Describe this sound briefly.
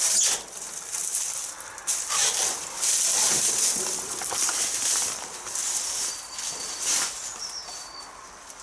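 Leaves, brambles and dry undergrowth rustling as they are pushed through.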